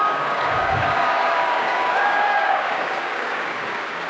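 Audience applauding, slowly dying down toward the end.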